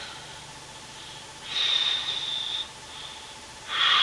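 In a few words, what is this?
breathing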